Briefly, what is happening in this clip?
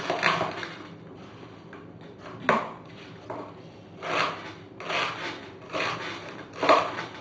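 Kitchen knife slicing through an onion onto a wooden cutting board.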